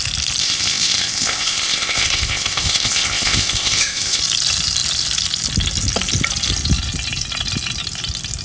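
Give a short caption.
Hot oil sizzling and crackling in a skillet.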